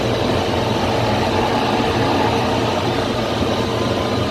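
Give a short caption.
Steady machinery hum in a cruise ship's Azipod propulsion room.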